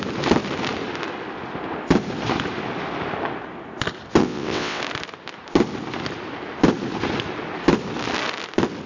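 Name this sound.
firework cake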